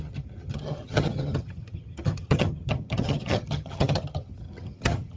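A plastic hose being handled against a portable washing machine's plastic tub and top: irregular rubbing, clicks and knocks, with one sharp knock near the end.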